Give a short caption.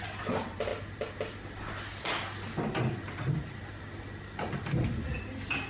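Metal spoon scraping and clinking against a ceramic bowl while scooping cottage-cheese filling.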